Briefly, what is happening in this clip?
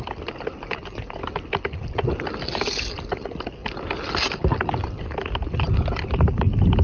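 Hailstones pelting down, an irregular patter of sharp little clicks and ticks on the player's gear and the stony ground, with a few louder knocks.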